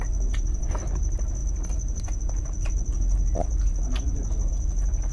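Close-up hand-eating sounds: wet chewing, lip smacks and fingers squishing rice and mutton curry on a plate, heard as scattered sharp clicks. Under them run a steady high-pitched tone and a low hum.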